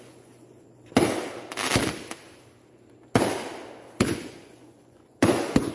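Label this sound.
fireworks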